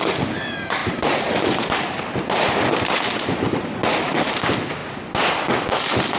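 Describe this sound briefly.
Aerial fireworks going off in a dense barrage: near-continuous sharp bangs and crackling as shells and crackling stars burst overhead, easing briefly a couple of times.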